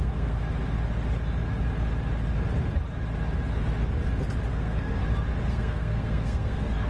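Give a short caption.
Steady low rumble of road and engine noise heard from inside a moving road vehicle.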